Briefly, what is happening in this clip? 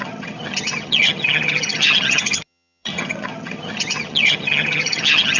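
Budgerigars chattering, with high chirps and squawks.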